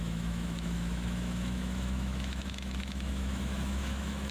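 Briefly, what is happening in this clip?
A car's engine and road noise heard from inside the cabin while driving in traffic: a steady low hum over tyre noise.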